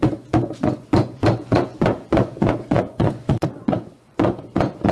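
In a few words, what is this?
rolling pin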